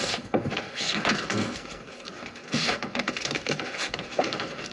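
Irregular rustling and light knocks of a wire being pulled through a slit in the fabric of a car's rear seat back and handled.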